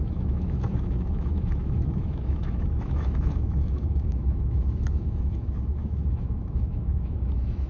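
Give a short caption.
Steady low rumble of a vehicle driving along a paved road, engine and tyre noise heard from inside the cab.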